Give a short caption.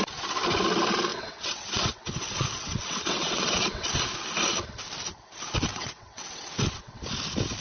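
A turning tool cuts a spinning wooden blank on a wood lathe, making a scraping, hissing cutting noise.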